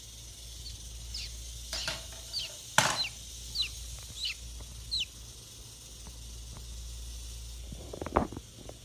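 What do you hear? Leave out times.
A young chick cheeping in short, high single calls while held in a Gaboon viper's jaws, the distress calls of envenomated prey. The calls come in clusters.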